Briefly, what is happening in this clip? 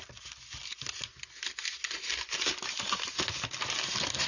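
Plastic packaging crinkling and rustling while new brake pads are handled and unpacked, with a continuous run of small irregular clicks.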